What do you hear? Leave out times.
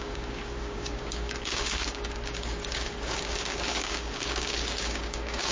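Clear plastic bag crinkling and rustling in irregular bursts as a folded football jersey is handled and pulled out of it.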